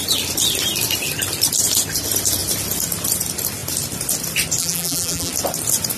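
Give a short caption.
Steady rain: a dense patter of small drop ticks over a soft hiss.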